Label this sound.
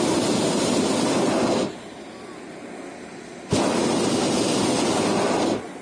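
balloon burner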